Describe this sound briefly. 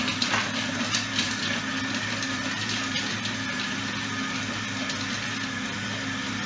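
Monsieur Cuisine food processor running steadily at speed 5 with a steady whine as it chops garlic.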